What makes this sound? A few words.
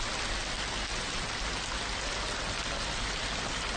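rain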